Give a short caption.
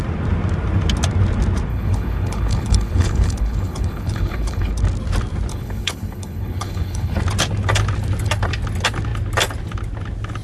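Inside the cab of a 2002 Toyota Tacoma.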